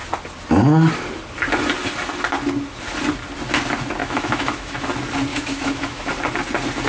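Sand poured from a plastic zip bag into a glass formicarium tank: fine irregular pattering and trickling with crinkling of the bag. A short voiced hum or grunt about a second in.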